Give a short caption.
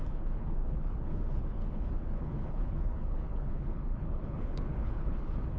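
Steady road and tyre noise with engine hum, heard from inside a car's cabin while driving on an asphalt highway. A couple of faint ticks come late on.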